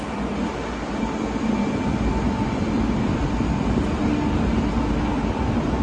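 Moscow Central Circle electric train: a steady low rumble and running noise with a faint steady whine.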